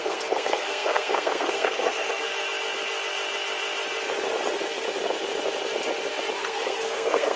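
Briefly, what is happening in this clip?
Cardboard box and plastic packaging handled by hand.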